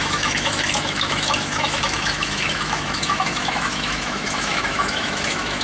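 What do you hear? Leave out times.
Steady trickling and bubbling of water circulating in a marine aquarium, with a faint low steady hum underneath.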